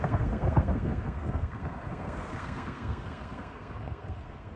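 Wind buffeting the microphone: a gusty, rumbling rush of noise that eases off over the few seconds.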